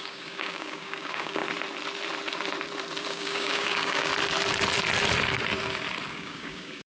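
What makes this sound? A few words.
bicycle tyres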